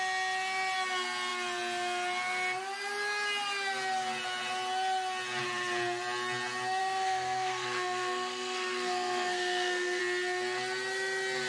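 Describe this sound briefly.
Ridgid trim router running at reduced speed, its bit cutting a juice groove into a wooden cutting board.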